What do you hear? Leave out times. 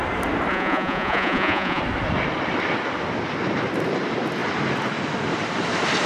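Airbus A350-900's Rolls-Royce Trent XWB jet engines on final approach: a steady jet rumble that grows louder as the airliner nears.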